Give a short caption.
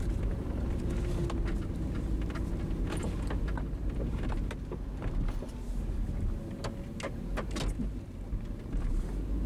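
Plow truck's engine running under load, swelling and easing off repeatedly as it pushes its front plow into a heavily drifted snowbank, just barely getting through. A constant low rumble runs underneath, with scattered sharp clicks and knocks.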